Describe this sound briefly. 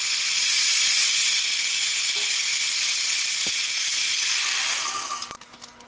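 Magnetic drill motor running with a steady high hiss while drilling quarter-inch pilot holes in steel tabs.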